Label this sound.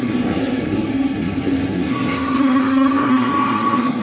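vehicle engine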